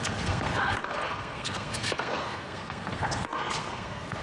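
Tennis rally: racquets striking the ball back and forth with sharp pops about once a second, mixed with the ball bouncing on the hard court.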